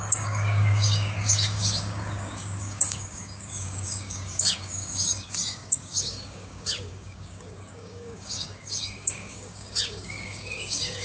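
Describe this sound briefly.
Small songbirds chirping: many short, high calls in quick runs with brief pauses, over a faint steady low hum.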